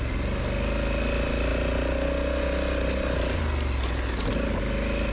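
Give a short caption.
Honda Africa Twin's parallel-twin engine running, its pitch rising and falling with the throttle.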